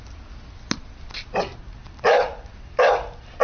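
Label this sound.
dog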